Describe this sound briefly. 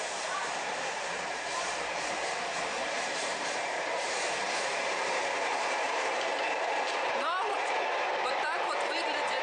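Running noise of a moving passenger train heard from inside the carriage: a steady rushing rumble of wheels on the track.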